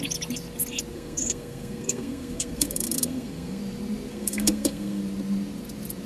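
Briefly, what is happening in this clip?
Small Mabuchi RF-330TK can-type DC motor running weakly off homemade citric-acid, salt-water and hydrogen-peroxide cells, its faint whine wavering up and down in pitch as the weak current varies. A few light clicks from handling the clips and bottles.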